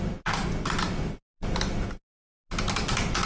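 Typing on a computer keyboard: four short runs of keystrokes with brief pauses between them.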